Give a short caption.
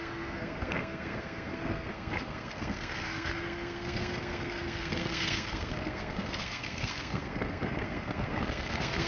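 Motorcycle engine picking up speed.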